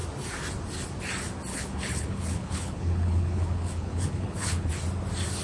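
Paintbrush scrubbing concrete stain onto a rough stamped-concrete floor: a quick series of short, dry scratching strokes, two or three a second. A steady low hum grows stronger about halfway through.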